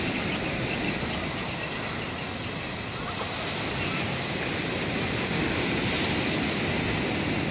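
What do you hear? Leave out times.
Surf washing onto a sandy beach.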